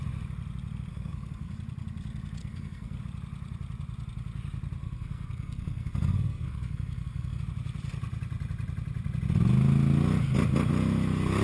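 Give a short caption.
Can-Am Outlander 1000's V-twin engine revved hard in repeated bursts while the ATV churns in deep swamp mud, dropping back to idle between.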